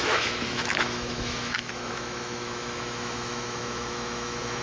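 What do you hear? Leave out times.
Lancaster frame and door clamp's pneumatic system cycling: a sharp valve click.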